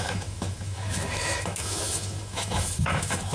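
Cat6 network cables being handled and fed through a plastic electrical back box: faint rubbing and light knocks of cable and fingers against plastic, with a couple of louder taps about two and a half seconds in and near the end.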